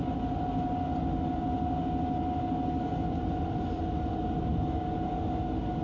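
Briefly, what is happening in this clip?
Running noise heard inside the cab of a KTX-Sancheon-type SRT high-speed train travelling through a tunnel.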